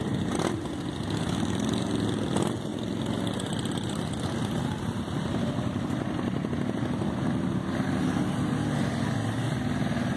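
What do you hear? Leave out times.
Many motorcycles riding past one after another at low speed, their engines a steady mixed rumble at low revs.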